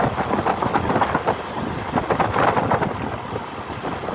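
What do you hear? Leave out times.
Wind buffeting the microphone of a moving motor scooter, rising and falling in gusts, over the scooter's running and road noise.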